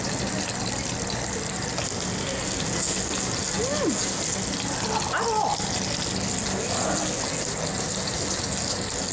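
Beef intestines (gopchang) and tripe sizzling on a hot tabletop grill pan, a steady hiss that grows brighter about two and a half seconds in.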